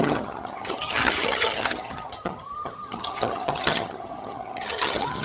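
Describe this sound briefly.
Kitchen work at large metal pots: water sloshing and being poured as it is ladled, with repeated clinks and knocks of metal utensils and crockery.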